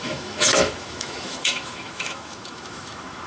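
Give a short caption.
A few sharp, separate metallic clicks and clinks from a screw-type spring compressor being set on the kickdown servo in the aluminium transmission case.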